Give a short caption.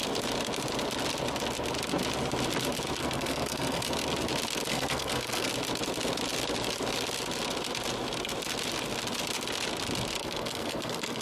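Rain hitting the windscreen and body of a moving BMW 320d, heard from inside the cabin, along with tyre hiss on the wet road.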